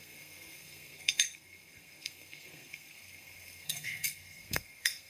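Kitchen utensils clinking against a shallow steel pan and bowl as chilli powder is spooned in: a couple of sharp clinks about a second in and a quicker run of clinks near the end, over a low steady hum.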